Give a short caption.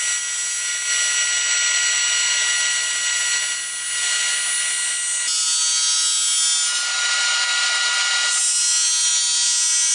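Shopsmith thickness planer running and planing white oak boards: a steady high motor whine over the hiss of the cutterhead.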